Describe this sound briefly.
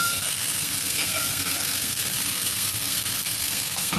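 Steak pieces, mushrooms and bell peppers sizzling steadily in a hot grill pan as a wooden spatula stirs them, with scattered knocks and scrapes of the spatula against the pan.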